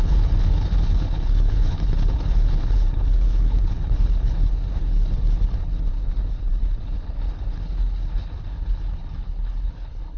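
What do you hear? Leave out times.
Wind rushing and buffeting on the microphone of a Honda CRF250L at road speed, with the bike's single-cylinder engine running underneath.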